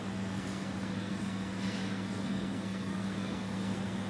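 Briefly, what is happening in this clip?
Steady low machine hum, a constant drone with no change in pitch.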